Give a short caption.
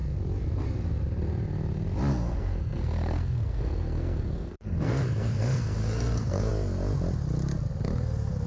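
Two-stroke enduro motorcycle engine running under load, its revs rising and falling as the bike is ridden.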